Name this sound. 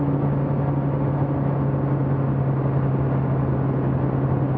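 propeller airplane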